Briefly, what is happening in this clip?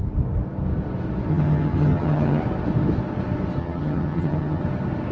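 Wind buffeting the camera microphone in an irregular rumble, over a steady droning hum of several even tones.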